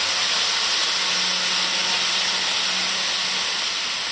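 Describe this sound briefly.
HO scale model trains running on sectional track: a steady rushing whir of small electric motors and metal wheels on rail, with a low hum underneath.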